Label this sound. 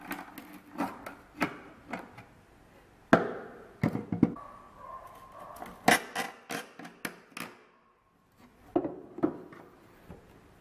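hand tools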